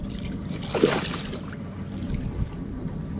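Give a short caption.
Wind rumbling on the microphone over a steady low hum.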